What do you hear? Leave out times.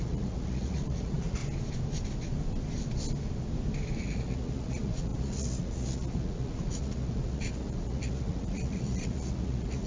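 Wooden pencil writing on paper: a string of short, scratchy strokes over a steady low hum.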